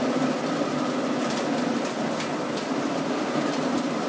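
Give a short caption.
Dry-type chickpea peeling machine running steadily, with peeled chickpeas pattering and clicking as they slide down its metal discharge chute.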